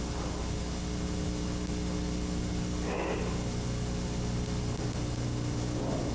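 Steady tape hiss and low hum from an old home-video recording. About two and a half seconds in, a karate practitioner gives a faint, sharp exhale on a technique during his kata. A few faint ticks are also heard.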